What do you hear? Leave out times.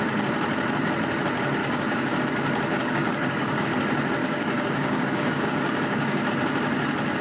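Homemade generator rig running steadily: a three-phase LG washing machine motor, fed by a variable-frequency drive, turning six small generators, with a steady high whine over the running noise.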